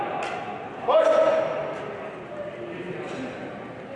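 Voices in a large, echoing hall: one loud call of "No" about a second in over background chatter, with a couple of faint sharp knocks.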